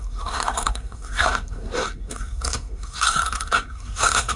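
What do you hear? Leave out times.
Close-miked biting and chewing of chunks of compressed charcoal.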